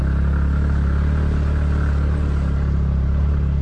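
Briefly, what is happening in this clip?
A scooter's single-cylinder engine runs steadily at low speed on a rough gravel track, its hum even throughout.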